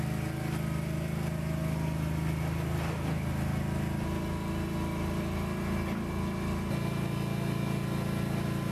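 John Deere garden tractor engine running steadily just after being started.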